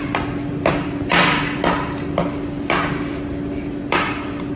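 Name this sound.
spoon and bowl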